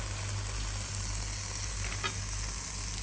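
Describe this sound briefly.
Steady sizzling hiss of freshly air-fried chicken drumsticks.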